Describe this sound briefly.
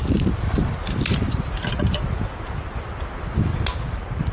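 Hatchet splitting kindling on a wooden stump.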